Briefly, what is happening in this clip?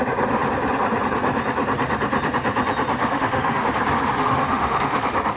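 Steam locomotive working up the line towards the station, its exhaust and running noise growing gradually louder as it approaches.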